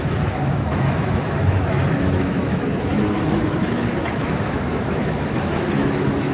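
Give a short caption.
Tamiya Mini 4WD cars running on a plastic multi-lane track: a steady whirring and rattling that holds at one level throughout.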